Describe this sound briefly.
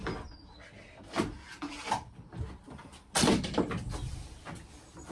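Thick solar cable being pushed and pulled through the gap above a ceiling panel: irregular scraping and rustling with knocks of cable against panel.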